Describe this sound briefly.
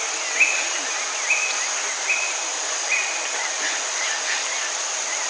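Chaco chachalaca calling, fairly faint: a couple of rising notes early on.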